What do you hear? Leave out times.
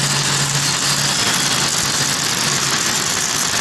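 Robotic wire-fed (MIG/MAG) arc welding on a steel beam: a steady arc noise with a low steady hum beneath it and a few sharp clicks along the way.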